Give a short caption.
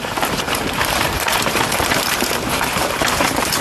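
Mountain bike riding down a rough trail.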